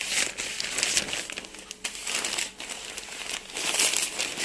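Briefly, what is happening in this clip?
Plastic packaging bag crinkling and rustling in uneven bursts as it is handled and opened.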